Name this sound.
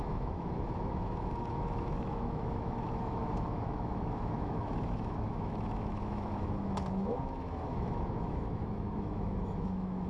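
car engine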